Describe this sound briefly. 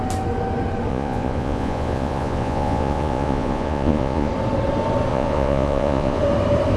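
Tokyo Metro 05 series electric train heard from inside a car: a steady rumble of running with a motor-drive whine whose pitch slowly rises as the train picks up speed.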